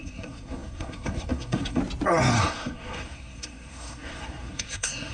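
Hooked seal-puller tool scraping and clicking against a truck's rear transmission seal as it is pried and pulled, with a short strained grunt about two seconds in and a sharp metallic click near the end.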